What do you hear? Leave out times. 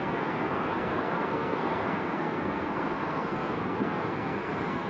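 Bucket wheel excavator working: a steady, even machinery drone with a faint constant whine in it.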